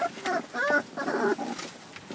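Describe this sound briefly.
Puppies whimpering and squeaking in a quick run of short, high, wavering calls.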